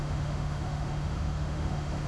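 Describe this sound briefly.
2016 Ford Escape's engine idling steadily: a low, even hum.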